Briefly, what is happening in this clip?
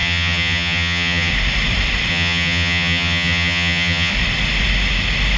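Steady drone of a car driving along the road: a low tyre and engine rumble with a hiss above it, unchanging in level.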